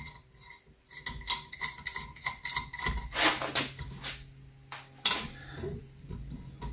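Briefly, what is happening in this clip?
Scattered light metal clicks and taps.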